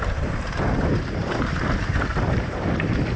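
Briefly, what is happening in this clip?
Wind buffeting the microphone on a mountain-bike ride, with frequent knocks and rattles throughout.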